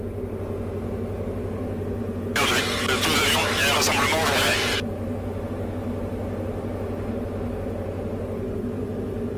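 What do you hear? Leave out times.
Diamond DA40 light aircraft's piston engine and propeller droning steadily as heard in the cabin.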